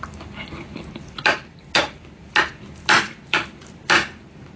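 Metal spoon clinking and scraping against a plate about six times while mixing curry into rice.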